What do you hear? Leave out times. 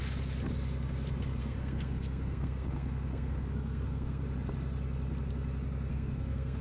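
A fishing boat's engine running steadily with a low, even hum, and an occasional knock on deck.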